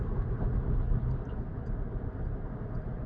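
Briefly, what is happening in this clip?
Steady road and engine noise heard inside the cabin of a moving car, a low even rumble.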